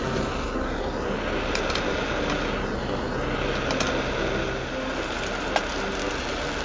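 Sausages sizzling in a frying pan, a steady hiss with a few sharp pops, under the drone of a passing engine.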